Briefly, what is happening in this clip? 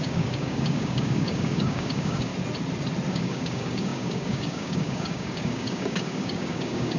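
Steady low road and engine noise inside a car driving slowly on a snow-covered road.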